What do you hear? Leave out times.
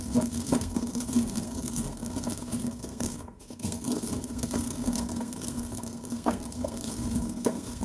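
Stone pestle crushing and grinding coffee beans in a stone mortar: a continuous gritty crunching and scraping, broken by a few brief pauses between strokes.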